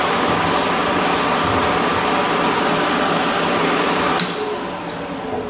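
Welder's cooling fans running steadily with a whirring hum. About four seconds in there is a sharp click, and the fan noise then winds down over the next two seconds.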